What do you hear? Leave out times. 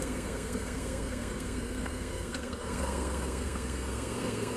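Motorcycle engine running as the bike rides along a gravel track.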